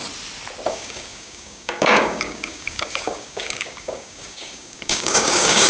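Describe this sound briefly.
Utility knife slicing through packing tape on a cardboard box.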